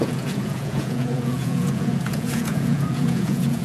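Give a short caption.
Off-road vehicle engine running steadily at low revs while crawling over a rocky trail, heard from inside the cab, with a few short knocks and creaks.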